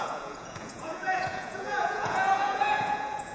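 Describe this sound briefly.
Basketball dribbled on a hardwood gym floor, each bounce a short thud, with players calling out between them.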